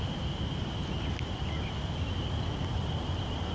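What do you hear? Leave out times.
Outdoor evening ambience: a steady high-pitched chorus of calling animals over a steady low rumble.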